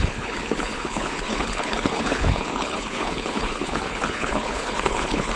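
Mountain bike rolling over a rocky dirt and snow trail: tyre crunch and frame and chain rattle over a steady rough noise, with a thump from a bump just after the start and another about two seconds in. A faint wavering whine runs under it.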